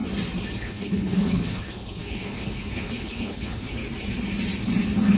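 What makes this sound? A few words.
water tap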